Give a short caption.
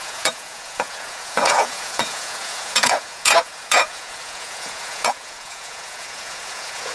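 Shrimp and green onion stalks sizzling in a frying pan, with a metal spatula clacking sharply against the pan now and then as they are stirred.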